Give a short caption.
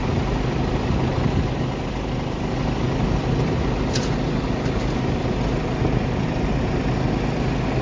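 Heavy fire trucks' diesel engines idling steadily, a low rumble.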